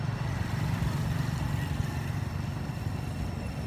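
An engine running steadily at a low idle, a constant rumble.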